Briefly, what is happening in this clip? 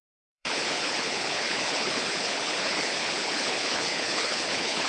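Steady rushing of whitewater churning through a river hole.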